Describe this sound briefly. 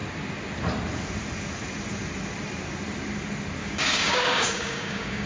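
TSMP-9570 thermoforming machine's forming station running with a steady hum.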